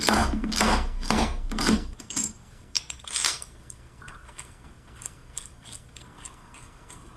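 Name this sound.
ball bearings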